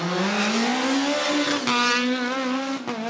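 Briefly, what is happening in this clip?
Peugeot 306 Maxi Kit Car's naturally aspirated 2.0-litre four-cylinder rally engine driven hard, its revs climbing high and dropping back again and again through gear changes and lifts off the throttle.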